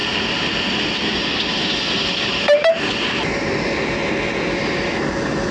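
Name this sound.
locomotive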